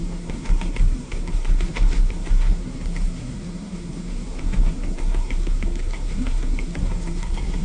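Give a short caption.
Small paintbrush dabbing and stroking paint onto a tiny textured canvas: quick runs of light ticks and scratches.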